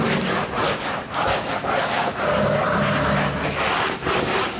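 A whiteboard duster wiping back and forth across a whiteboard, a soft rubbing swish in repeated strokes.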